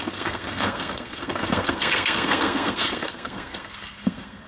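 Dry pet-food kibble being scooped and poured into a plastic basket. A dense rattle of pellets is loudest about two seconds in and dies away after about three seconds, followed by a few scattered knocks.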